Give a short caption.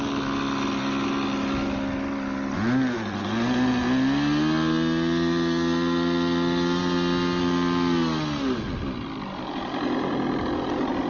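Nitro glow engine of a Hobbico NexStar model airplane running on the ground just after starting.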